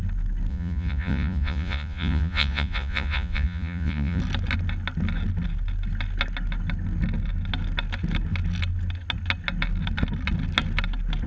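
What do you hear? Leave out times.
A double sculling boat under way, heard through a camera fixed to the boat: a loud, steady low rumble of wind and water on the microphone, with frequent sharp clicks and knocks from the boat and its oars.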